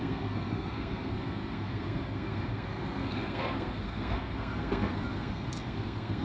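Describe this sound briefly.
Running noise of the Rapid Marine Liner electric train heard from inside its driver's cab at speed: a steady rumble and hum from the wheels and motors on the rails.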